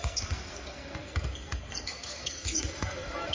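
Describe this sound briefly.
Several basketballs bouncing on a hardwood court at irregular intervals.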